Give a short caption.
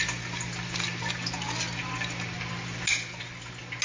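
A salad being tossed with green plastic salad servers in a ceramic bowl: greens and cucumber slices rustling.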